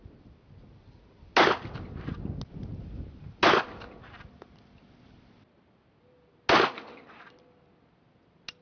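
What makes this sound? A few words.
pistol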